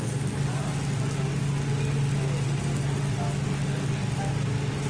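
Mackerel fillet sizzling on a wire grill over a charcoal shichirin, with faint scattered crackles, under a steady low hum.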